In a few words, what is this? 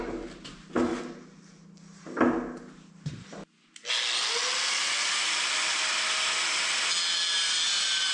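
angle grinder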